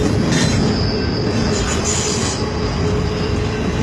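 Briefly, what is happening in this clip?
A train's loaded flatcars rolling past close by, a loud steady rumble of wheels on rail with a thin, steady wheel squeal over it.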